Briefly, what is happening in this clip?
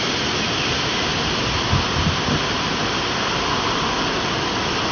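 Steady hiss of rain falling during a thunderstorm, slowly easing, with a few brief low bumps.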